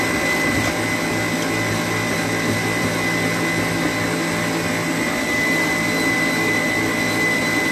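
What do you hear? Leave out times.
Electric stand mixer running at a steady speed, its beater whipping a runny egg-yolk, oil and sugar mixture in a stainless steel bowl, with a constant high motor whine.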